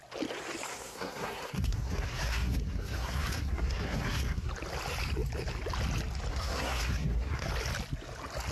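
Wind buffeting a phone microphone: a low, uneven rumble that starts about one and a half seconds in and keeps going.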